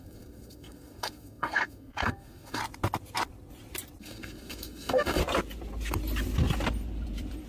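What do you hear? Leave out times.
Hands handling and rubbing a salted slab of pork belly on a wooden cutting board: irregular soft taps, rubs and clicks.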